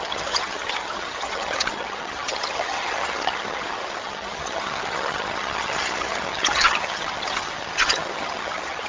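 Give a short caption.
Water trickling and gurgling over wet mangrove mud, with a steady scatter of small clicks and pops throughout.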